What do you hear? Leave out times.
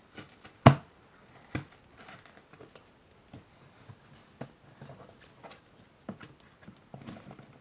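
Hands handling and opening a taped cardboard shipping box: irregular taps, scrapes and rustles of cardboard, with packing tape being worked loose.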